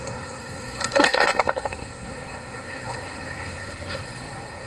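A short rattling clatter of metal about a second in, as the metal tray holding the marinated duck is handled, over a faint, steady, high insect drone.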